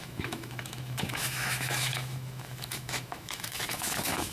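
Paper pages of an instruction booklet being flipped through by hand: faint rustling with many short, sharp page flicks.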